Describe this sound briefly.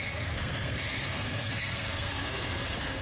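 Amtrak passenger train of Superliner bilevel cars passing at speed.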